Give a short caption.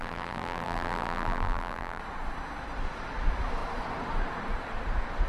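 Road traffic: cars passing one after another, the noise rising and fading with each one.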